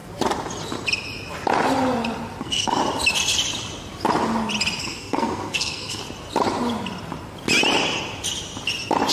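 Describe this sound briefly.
A long tennis rally.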